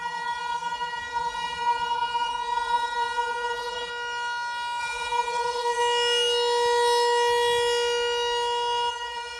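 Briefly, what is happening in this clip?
Federal Signal 508-128 rotating electromechanical outdoor warning siren sounding a steady alert tone at a constant pitch.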